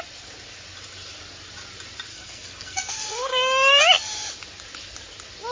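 Black-capped lory (Lorius lory) giving three loud, drawn-out calls, each under a second long and sweeping upward in pitch at the end. The last begins near the end.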